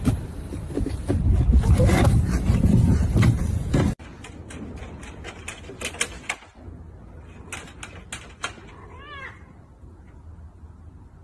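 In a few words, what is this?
cat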